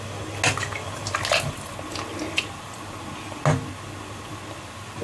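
Broth stirred with a plastic spatula in a stainless-steel stockpot: soft liquid swishing with a few light clicks of the utensil against the pot, the sharpest about three and a half seconds in.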